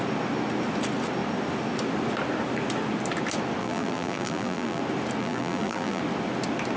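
Scattered small clicks and ticks of fingers handling stiff solid-core hookup wire and small plastic parts on a scale model, a few sharper clicks standing out, over a steady low hiss.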